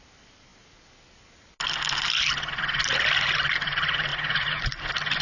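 About two seconds of near silence, then a sudden loud rush and gurgle of water with a faint low hum beneath it: water flowing over the Water Wolf UW1.0 underwater camera's housing as it is drawn up through the water.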